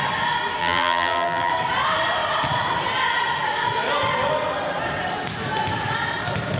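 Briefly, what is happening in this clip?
A basketball bouncing on a hardwood gym floor during play, with players and spectators calling out in a large, echoing gym.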